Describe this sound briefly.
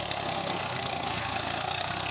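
Heavy diesel engine of farm machinery running steadily with a low, even hum.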